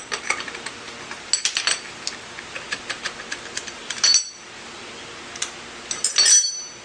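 Steel clamping hardware clinking and clanking as strap clamps are loosened with a wrench and lifted off a milling-machine table, with many small clicks and two louder ringing clanks, about four seconds in and again near the end.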